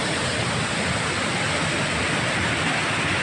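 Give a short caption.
A large waterfall in full flow, plunging over a rock cliff: a steady rushing of falling water.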